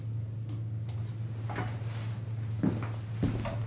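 A few faint, scattered knocks and clicks as a person gets up from a chair and moves away, over a steady low electrical hum.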